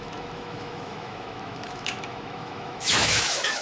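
A low, steady background hum, then about three seconds in a short, loud hiss that dies away within a second.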